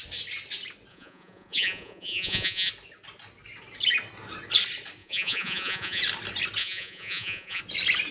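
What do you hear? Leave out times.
Budgerigars chattering and squawking in a cage: a near-continuous stream of quick high chirps and warbles.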